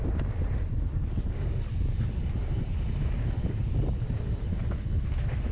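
Wind rushing over the camera's microphone as a mountain bike descends a dirt trail at speed, over a steady low rumble of the tyres rolling on dirt.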